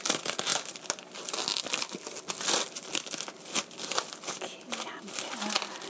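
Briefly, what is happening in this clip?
Plastic cling film crinkling and tearing as it is pulled off a foam tray of button mushrooms, a rapid irregular crackle throughout.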